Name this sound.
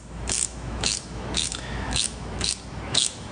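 ratchet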